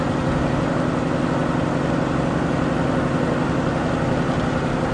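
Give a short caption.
1949 Bedford OB coach's six-cylinder petrol engine heard from inside the cab while driving.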